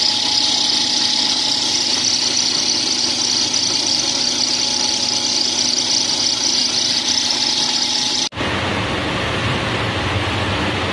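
Pet food production machinery running steadily, a hissing whirr with a faint hum underneath. About two-thirds of the way through it changes abruptly to a lower, fuller machine drone.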